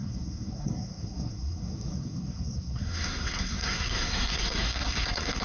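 A spinning reel retrieving line as a lure is reeled up through the water to the boat. About two and a half seconds in, a hissing, crackly splashing starts and grows louder, over a steady low rumble and a high hum.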